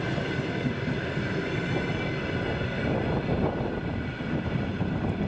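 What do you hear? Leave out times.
Passenger train coaches rolling past and pulling away.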